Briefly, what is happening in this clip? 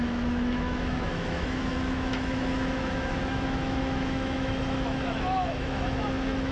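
A workboat's diesel engine running steadily with a low pulsing throb.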